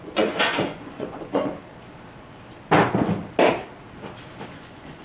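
Off-screen kitchen handling noises: a few separate knocks and clatters, like a drawer or cupboard and utensils being handled, the loudest a sharp knock about three and a half seconds in.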